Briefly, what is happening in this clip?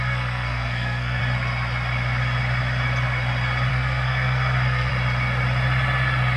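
Iseki NT548F tractor engine running steadily under load as the tractor drags a bed-forming plate through tilled soil, growing gradually louder as it approaches.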